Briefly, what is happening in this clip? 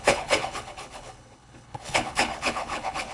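Hand router plane paring the floor of a shallow recess in cherry.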